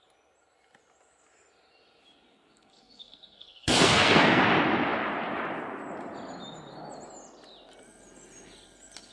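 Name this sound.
rifle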